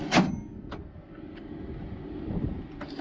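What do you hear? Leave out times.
Inside a 2022 Ford F-150 Lightning battery-electric pickup.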